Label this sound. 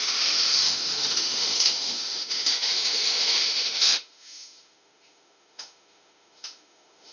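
utility knife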